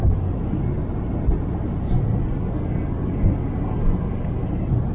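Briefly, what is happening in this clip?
Road noise inside a moving car's cabin: a steady low rumble of tyres and engine, broken by irregular low thumps.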